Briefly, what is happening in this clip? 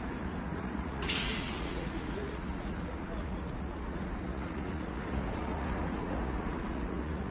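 Street traffic: cars passing one after another, the noise swelling and fading as each goes by, with one sharp short tap or knock late on.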